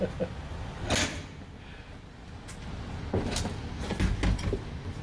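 Knocks and clunks inside an ambulance, a sharp one about a second in and several more around three to four seconds in, over a low steady vehicle rumble.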